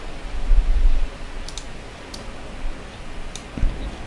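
Computer mouse clicking a few times: a quick pair of clicks a little before the middle, then single clicks, over a low rumble during the first second.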